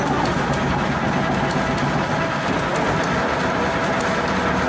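50-inch Bullard Spiral Drive vertical turret lathe running, its table and four-jaw chuck turning with a steady mechanical hum and faint ticking; the chuck runs nice and quiet.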